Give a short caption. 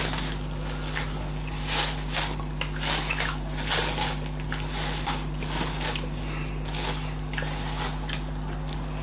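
Close-up eating sounds of fufu and okra soup eaten by hand: wet squelching and smacking as the dough is pinched and dipped, chewing, and light clicks against the plates.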